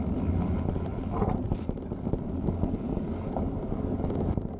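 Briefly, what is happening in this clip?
Mountain bike riding a dirt singletrack: tyres rumbling on the trail under a steady rush of wind over the bike-mounted camera's microphone.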